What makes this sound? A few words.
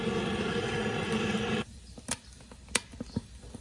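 gas torch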